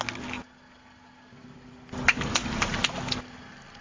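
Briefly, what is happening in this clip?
A car tyre crushes brittle red-and-white ceramic pieces against asphalt.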